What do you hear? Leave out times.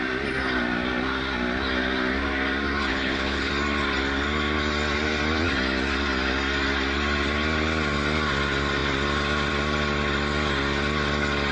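Chainsaw-derived two-stroke engine of a homemade all-wheel-drive motorcycle running under load, its pitch rising and falling with the throttle.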